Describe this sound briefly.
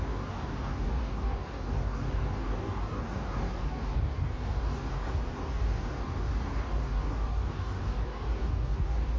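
Strong storm wind gusting and buffeting the microphone.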